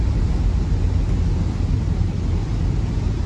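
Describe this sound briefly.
Motor boat under way at low speed: a steady low engine rumble with a rushing noise over it.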